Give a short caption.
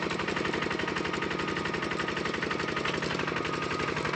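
Kubota RT-series single-cylinder diesel engine of a two-wheel walking tractor running steadily as the tractor drives along, a rapid, even beat of exhaust pulses.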